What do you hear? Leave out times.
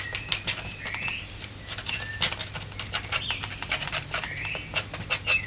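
A knife cuts and scrapes the skin off a piece of pumpkin, with a plastic bag crinkling: a rapid, irregular run of sharp clicks and scrapes. Short bird chirps sound in the background.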